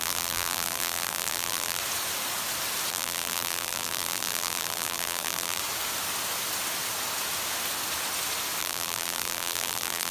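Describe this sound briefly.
Heavy rain pouring down steadily, a dense even hiss of falling drops.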